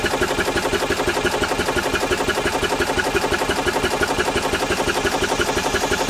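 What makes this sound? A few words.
engine cranking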